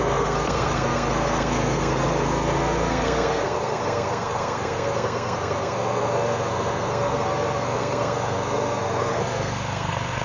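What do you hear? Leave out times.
Motor of a small tracked sprayer running steadily.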